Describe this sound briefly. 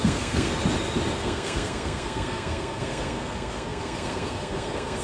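A freight train of open engineers' wagons rolling past on jointed track.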